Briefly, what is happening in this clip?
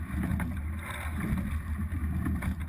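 Sound on board a double scull under way: a steady, loud rush of water along the hull and wind buffeting the boat-mounted camera's microphone as a low rumble, with occasional knocks.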